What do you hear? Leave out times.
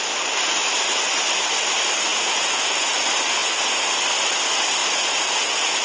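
Mountain creek rushing over rocks in small whitewater cascades: a loud, steady hiss of running water.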